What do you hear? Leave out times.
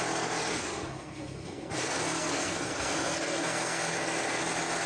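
A power tool running steadily and loudly, with two brief drops in level.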